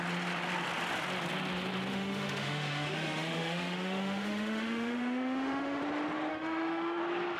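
1992 Nissan Skyline GTS-t's turbocharged straight-six pulling hard under load. The note holds level for about three seconds, then climbs steadily as the car accelerates, and drops suddenly near the end.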